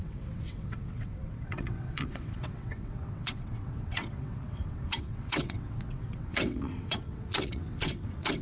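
A series of sharp taps or knocks: a few scattered ones at first, then a steady run of about ten, roughly two a second, in the second half.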